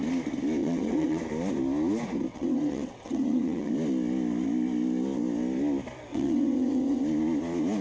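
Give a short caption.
Enduro dirt bike engine revving up and down hard as the throttle is opened and closed, with short dips between bursts.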